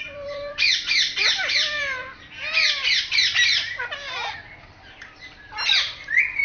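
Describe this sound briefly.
Alexandrine and Indian ringneck parakeets squawking in about six bouts of rapid, harsh calls. Between the bouts come short clear whistled notes that slide down in pitch. A faint steady hum runs underneath.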